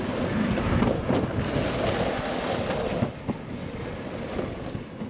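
Skateboard wheels rolling on a concrete sidewalk: a steady rough rumble with sharp clacks as the wheels cross the cracks between slabs, growing quieter a little over halfway through.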